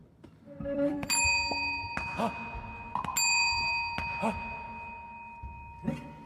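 Struck metal percussion rings out twice, about two seconds apart, each strike leaving a clear, bell-like high tone that slowly fades. A few short sharp knocks fall around the strikes, and a brief low pitched note sounds just before the first one.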